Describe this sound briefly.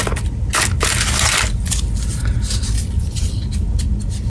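Paper and card pieces rustling and shuffling as hands sort through a plastic storage box.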